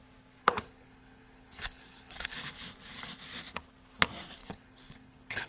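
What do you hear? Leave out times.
Handling noise of a camera being moved and repositioned on a bench: several sharp knocks and clicks, with rubbing and scraping between them.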